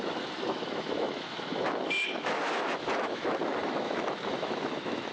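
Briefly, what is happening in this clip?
Motorcycle riding along a road: steady engine and road noise with wind rushing over the microphone.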